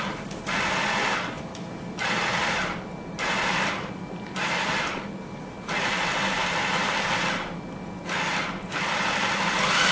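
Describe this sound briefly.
Electric hand mixer motor whirring, switched on and off over and over in short and long runs and stepped between its four speeds, so its whine jumps up and down in pitch. It is being played as a rhythm.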